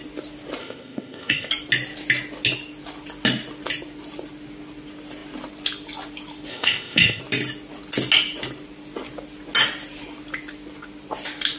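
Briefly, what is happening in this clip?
Metal spoon and fork clinking and scraping against a glass bowl of rice and curry in many short, irregular clicks, with eating and chewing sounds between them. A faint steady hum runs underneath.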